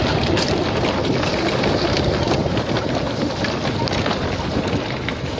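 Steady rush of wind on the microphone mixed with tyre noise from an e-bike riding over a wet dirt trail, with a few light knocks.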